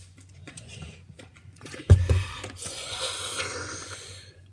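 A boy drinking from a plastic water bottle, with faint small clicks, then a sudden loud thump about two seconds in, followed by about two seconds of noisy hiss.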